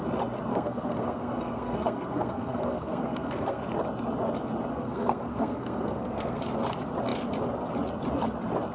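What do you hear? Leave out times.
GE dishwasher running mid-cycle: a steady rush of water spraying and sloshing inside the tub.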